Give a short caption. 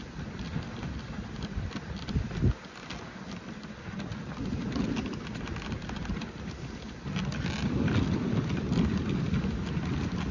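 Dog sled moving over packed snow behind a husky team, its runners sliding and scraping in a steady rushing noise.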